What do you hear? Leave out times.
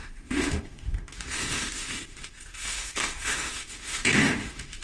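Small paper ingredient sachets crinkled and torn open by hand, in irregular rustles with a few louder crackles.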